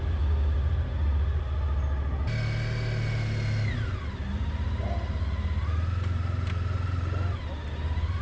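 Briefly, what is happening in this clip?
Honda ST sport-touring motorcycle's V4 engine running under way, a heavy low rumble with a whine that rises, holds and falls several times as the bike speeds up and slows.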